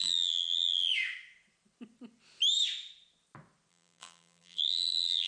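A toddler's very high-pitched squeals, three in all: a long held one at the start, a short one about halfway, and another held one near the end, each at a nearly steady, whistle-like pitch.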